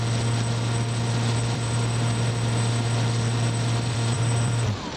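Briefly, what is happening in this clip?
Electric motor and propeller of a Skywalker FPV model plane, heard from its onboard camera.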